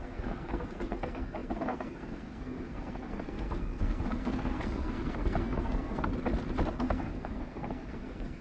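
Mountain bike rolling down a dirt singletrack: steady tyre noise on dirt with frequent clatter and knocks from the frame, chain and components over bumps.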